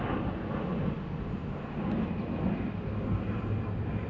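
A-10 Thunderbolt II attack jet flying over, its twin turbofan engines making a steady rumble.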